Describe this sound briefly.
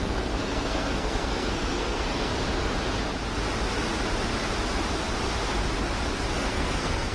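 Steady, loud rush of wind and churning sea water from the deck of the ferry Blue Star Patmos under way, with a low rumble of wind on the microphone.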